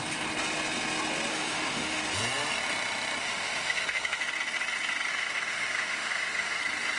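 An engine running steadily, with a short rising whine about two and a half seconds in and a high, fluttering whine through the second half. The sound cuts off abruptly just before the end.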